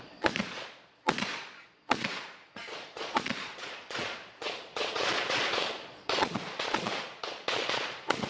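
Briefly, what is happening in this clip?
Handgun shots fired in fast strings during practical pistol shooting stages, each shot sharp with a short echo, broken by brief pauses.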